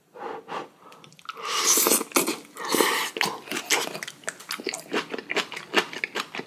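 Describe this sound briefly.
A person eating a mouthful of spicy braised kimchi close to the microphone.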